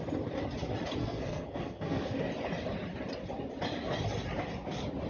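Train running on the rails, heard from on board: a steady rumble of wheels and carriages, with a few sharp clacks over rail joints in the second half.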